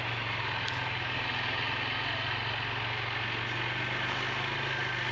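ATV (quad) engine running steadily while riding, a loud, even engine hum with no change in pitch.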